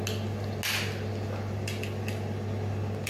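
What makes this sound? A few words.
phone parts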